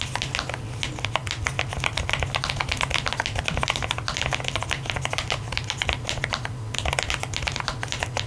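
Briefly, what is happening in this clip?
Typing on a Lofree Edge ultra-low-profile mechanical keyboard with Kailh POM 2.0 switches and PBT keycaps: a fast, continuous run of key clicks, broken by a few brief cuts.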